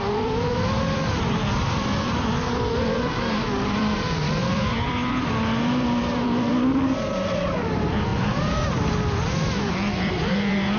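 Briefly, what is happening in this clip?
Mk II Ford Escort race cars' engines running hard on track, the pitch climbing, holding and dropping back again and again as the drivers work through the gears and corners.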